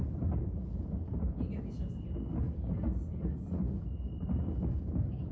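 Distant aerial fireworks display: a continuous rumble of shell bursts with many sharp bangs overlapping, echoing across the city.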